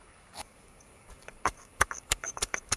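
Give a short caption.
A single sharp knock.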